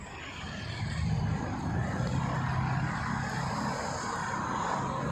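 A vehicle engine running nearby: a steady hum that grows louder about a second in and stays up.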